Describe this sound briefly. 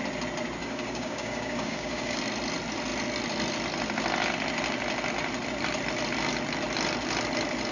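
Wood lathe running steadily with a wooden workpiece spinning and being worked, with louder spells of hissing where the tool or abrasive bears on the wood.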